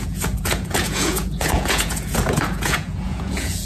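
A tarot deck being shuffled by hand: an irregular run of quick card snaps and clicks that thins out near the end.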